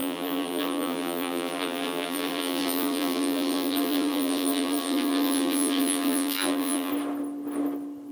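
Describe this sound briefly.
Powered roller conveyor running: rolling noise with small clicks as a pallet fixture rides the rollers, over a steady hum.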